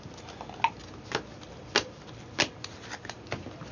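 A stack of shiny foil-finish basketball trading cards being thumbed through by hand, each card sliding off the stack with a faint snap, about two a second at an uneven pace.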